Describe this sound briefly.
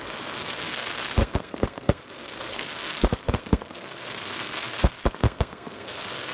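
Firework cake firing shot after shot.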